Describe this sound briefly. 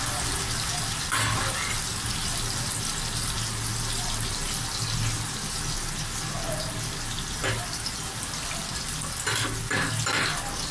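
Banana slices sizzling steadily as they fry in hot oil in a wok.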